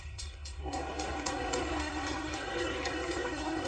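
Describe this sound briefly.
Safetran mechanical crossing bell ringing with rapid, even strokes as a Union Pacific locomotive horn approaches.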